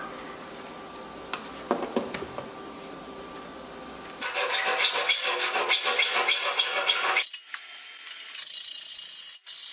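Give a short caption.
MIG welder stitch-welding a sheet-steel outer sill panel.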